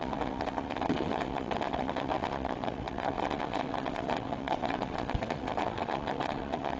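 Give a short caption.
Fireworks display going off close by: a dense, irregular run of bangs and pops from shells and fountains.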